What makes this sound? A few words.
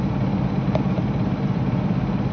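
room hum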